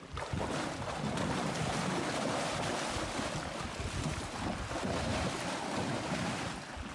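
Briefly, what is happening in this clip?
African elephant splashing and wallowing in a shallow muddy waterhole: uneven sloshing and swishing of water that swells and fades.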